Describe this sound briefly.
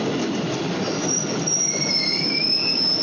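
Subway train in an underground station, running over a steady rumble.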